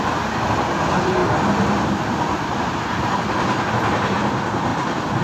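Coaches of the Nellai Superfast Express running past a station platform at about 45–50 km/h: a loud, steady rolling rush of wheels on rail and air around the moving train.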